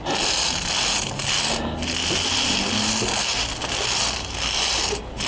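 Via ferrata lanyard carabiners sliding and rattling along the steel safety cable: a run of uneven metallic scrapes with short gaps between them.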